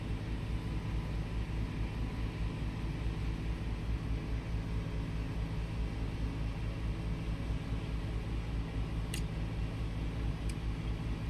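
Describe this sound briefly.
Steady low mechanical hum and rumble.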